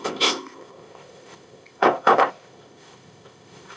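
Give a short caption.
Scattered clinks and knocks of cups and pour-over brewing gear being handled and set down on a table.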